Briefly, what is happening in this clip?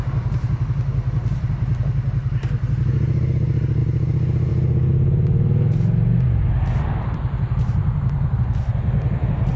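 Motorcycle engine running and pulling away.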